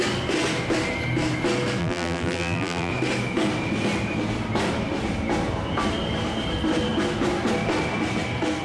Zagreb Pride 2011. 1 - up to 4000 participants
a peacefull and dignified claim for recognition of human rights, supported by many citizens
City of Zagreb, Croatia, 18 June 2011, ~15:00